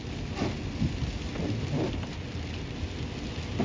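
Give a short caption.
Rain on a moving car, heard from inside the cabin: a steady patter on the glass and roof over a low road rumble.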